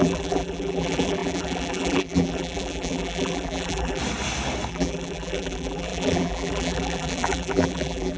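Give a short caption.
Dish-soap-loaded sponge being squeezed and worked, its lather crackling and squishing.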